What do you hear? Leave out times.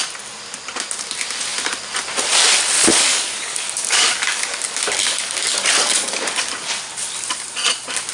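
Irregular rustling and crackling of dry palm fronds and undergrowth, a run of short scraping bursts with a few sharper snaps.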